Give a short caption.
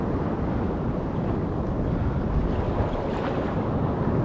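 Ocean surf surging and washing over shore rocks, a steady rushing noise, with wind buffeting the microphone.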